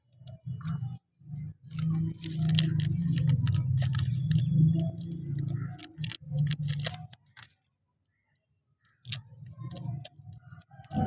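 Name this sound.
candy wrapper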